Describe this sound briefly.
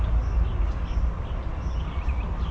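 ScotRail Class 170 diesel multiple unit running at a distance, heard as a steady low rumble, with birds chirping over it.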